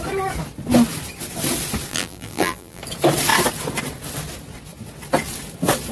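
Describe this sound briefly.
Coloured pencil scratching on notebook paper, broken by irregular light knocks and clicks of the pencil and hands against the spiral notebook and wooden table.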